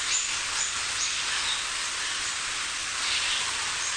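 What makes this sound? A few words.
birds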